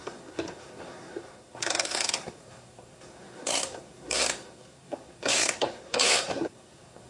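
Socket ratchet wrench clicking in five short runs as a bolt is turned while fitting the motorcycle's side stand; the first run, about one and a half seconds in, is the longest.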